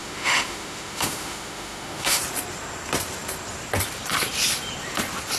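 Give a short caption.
A high, steady insect drone fills the woods.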